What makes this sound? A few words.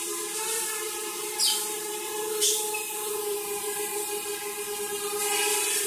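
quadcopter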